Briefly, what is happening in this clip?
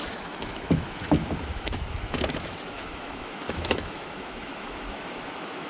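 River water lapping steadily around a plastic kayak, with scattered clicks and knocks as a small smallmouth bass is handled and unhooked aboard.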